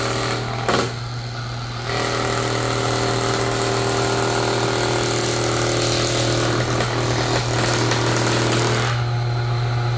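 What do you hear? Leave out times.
Large woodworking jointer-planer running with a steady hum, its freshly fitted blades cutting boards fed across the cutterhead.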